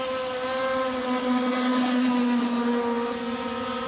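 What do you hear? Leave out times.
Radio-controlled racing speedboat running flat out, its motor a steady high-pitched whine.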